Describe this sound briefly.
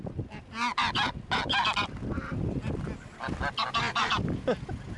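Domestic geese honking in several bursts of rapid, wavering calls.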